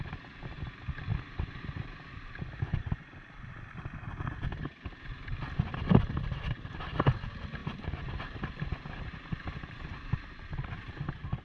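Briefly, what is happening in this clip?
Quad bike (ATV) engine running as it is ridden over a rough dirt track, with irregular knocks and rattles.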